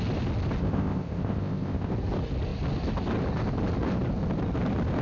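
Loud, steady wind buffeting a microphone held out of the window of a moving passenger train, over the rumble of the coaches rolling along the track.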